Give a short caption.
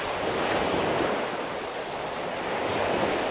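Ocean surf.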